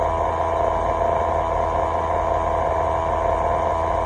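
Idling truck engine: a steady low rumble and hum, heard inside the cab.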